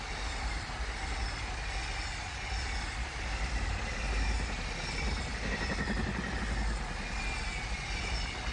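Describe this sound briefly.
JR Freight container train on electrified main line passing at speed.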